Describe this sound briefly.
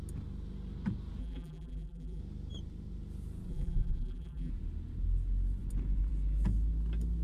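Car engine and tyres rumbling steadily on a wet road, heard from inside the cabin.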